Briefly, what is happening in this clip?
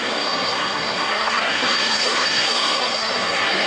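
A Turkish Airlines airliner's jet engines whining as it taxis past.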